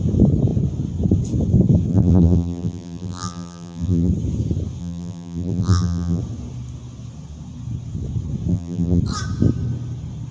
Sound effects > Animals
fish crow field recording bird caw
Strange bird noise from the Fish Crow.
bird, caw, birdsong